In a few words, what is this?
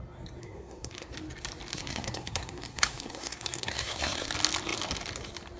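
sizzling patties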